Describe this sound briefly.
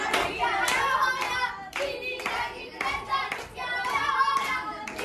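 Punjabi giddha.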